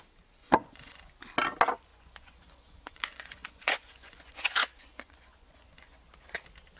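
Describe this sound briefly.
Irregular crunching, crackling and sharp knocks of food or cooking gear being handled.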